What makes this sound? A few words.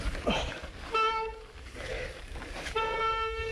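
bike brakes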